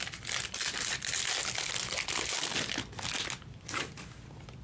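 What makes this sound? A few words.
foil wrapper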